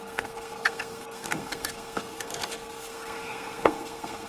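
Scattered small metallic clicks and taps of needle-nose pliers bending a crimp connector and handling wire terminals on the back of a boat's switch panel, with a faint steady hum underneath.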